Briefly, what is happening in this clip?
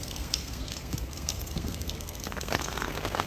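Steady rain falling and pattering on hard surfaces, dense with small drop ticks.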